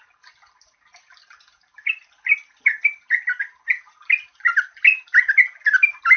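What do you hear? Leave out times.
Yellow-vented bulbul singing in long, fast runs of chattering notes.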